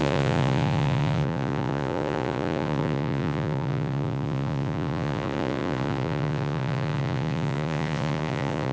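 The 22-horsepower carbureted Kawasaki V-twin engine of a Dixie Chopper Blackhawk zero-turn mower runs steadily at mowing throttle with the deck engaged. It drops a little in level about one and a half seconds in.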